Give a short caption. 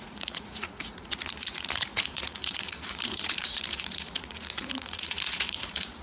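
Plastic packaging crinkling and rustling as a keyring is unwrapped from a clear plastic case and a plastic bag.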